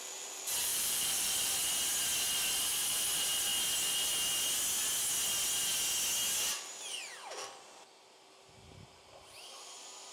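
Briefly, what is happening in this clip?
Bosch GKS18V-25GCN 18V brushless circular saw cutting along a guide track through a wood panel. There are two cuts.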